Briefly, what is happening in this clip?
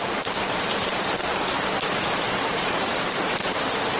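Steady rain falling on a lawn and stone stepping stones: an even hiss with many individual drops ticking close by, scattered irregularly.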